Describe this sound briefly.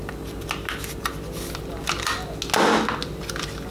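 Plastic toy guns being fired: irregular sharp gunshot-like bangs and clicks, some single and some in quick runs.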